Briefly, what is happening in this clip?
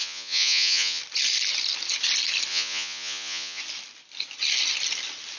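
Tissue paper rustling and crinkling in irregular bursts as it is pulled open and unfolded from around a small wrapped ornament.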